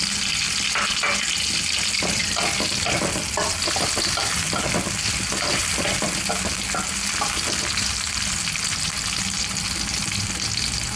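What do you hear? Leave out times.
Chopped chillies, shallots and garlic sizzling in oil in a metal wok, with a steady hiss. A slotted metal spatula scrapes and clinks against the pan in many short strokes as the food is stir-fried.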